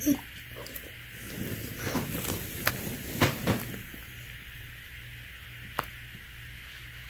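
A dog gives a short, soft whine about half a second in, complaining that the petting has stopped. Then comes a couple of seconds of close rustling as a hand goes back to stroking its fur, and a single click later on.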